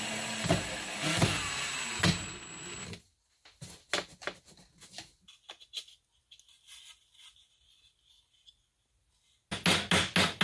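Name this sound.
hammer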